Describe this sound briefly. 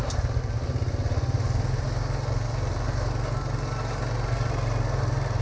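Street traffic with motorbike engines under a steady low rumble.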